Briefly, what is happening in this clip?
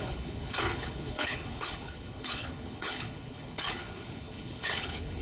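Metal spatula scraping and striking a large flat tawa griddle as meat pieces are stirred and turned, about eight sharp scrapes at uneven intervals over a steady sizzle of frying.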